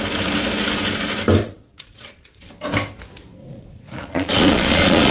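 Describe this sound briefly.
Jack industrial straight-stitch sewing machine stitching fabric.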